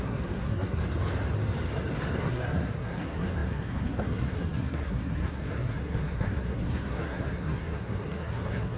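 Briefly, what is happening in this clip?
Railroad cars of a passing train rolling steadily along the track, with continuous wheel-on-rail noise.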